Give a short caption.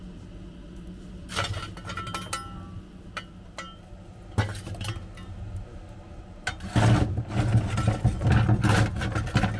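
Steam locomotive being fired by hand: a metal shovel scrapes up coal and clanks against the firehole as lumps are tipped into the firebox.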